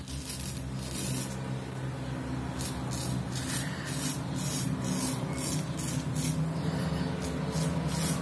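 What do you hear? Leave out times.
Kamisori-style straight razor scraping through lathered beard stubble on the cheek in quick short strokes, a dry rasp with each stroke, in runs of several strokes broken by brief pauses. The shave is rough, far from the smoothness of an English straight razor.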